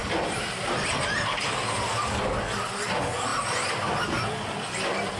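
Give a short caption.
Several 1/10-scale electric stadium trucks with 13.5-turn brushless motors racing on an indoor carpet track. A busy, continuous mix of motor whine and tyre noise runs throughout, broken by frequent short clicks and knocks from landings and hits.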